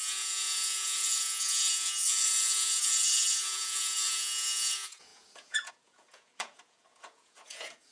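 Scroll saw running and cutting through wood with a steady, even pitch for about five seconds, cutting out a window inside a toy truck body, then switched off; a few light clicks and knocks follow.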